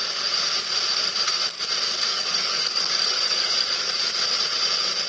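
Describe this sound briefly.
Steady running noise of a car being driven, heard from inside the cabin: a constant hiss with a steady high-pitched whine over it.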